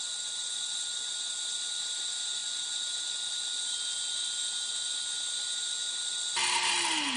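A small electric motor and gear train running with a steady high whirr. About six and a half seconds in it winds down with a falling tone and stops.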